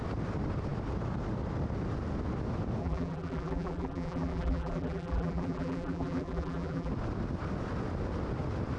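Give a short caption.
Steady tyre and wind noise of a car cruising at highway speed, an even rush with no changes.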